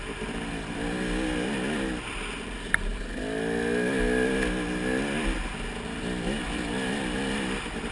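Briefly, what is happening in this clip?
Off-road motorcycle engine revving up and easing off again and again under racing.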